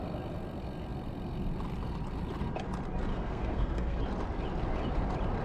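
Wind and road noise from riding a bicycle along a highway: a steady, gusty rush over the microphone that grows a little louder near the end.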